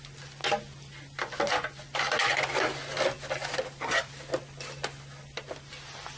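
Front cover of an Eaton Series NRX circuit breaker being fitted onto the breaker: a run of knocks, clicks and scraping as it is pushed into place, densest about two to three seconds in, then a few scattered taps.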